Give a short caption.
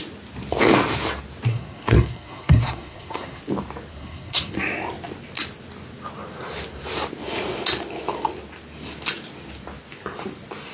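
Close-up eating sounds of a man chewing rice eaten by hand: irregular wet smacks and sharp mouth clicks, with the squish of fingers mixing rice on the plate.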